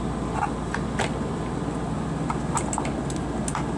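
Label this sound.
keyboard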